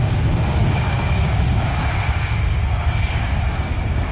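Airbus A320-family airliner's twin jet engines at take-off power during the take-off roll: a loud steady rumble with a thin whine on top.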